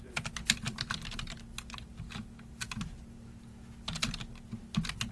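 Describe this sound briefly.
Typing on a computer keyboard.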